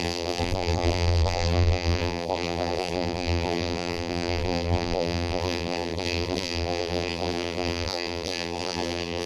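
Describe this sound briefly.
Wheels of a moving passenger express train clattering on the track, with irregular clicks and knocks over a steady running rumble, heard from an open coach window.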